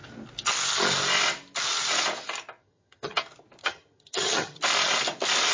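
Cordless electric ratchet with a 13/16 spark plug socket spinning a spark plug out of the Corvair's cylinder head, running in several short bursts with pauses between.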